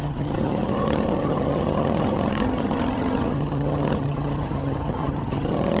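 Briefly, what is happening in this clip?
Four-stroke dirt bike engine running hard under race load.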